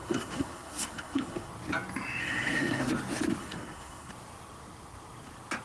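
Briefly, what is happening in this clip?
Scattered small clicks, taps and rattles of hands working a plastic wiring connector loose from a sensor wire under a car's front suspension.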